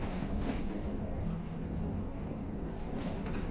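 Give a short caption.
Inside a city bus on the move: steady engine drone and road noise, with short rattles and clicks from loose interior fittings now and then.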